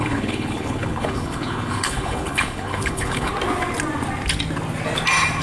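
Eating sounds: chewing of fresh fruit with a few sharp clicks and a short scrape of a metal spoon against a clay plate as pieces of rujak are scooped up.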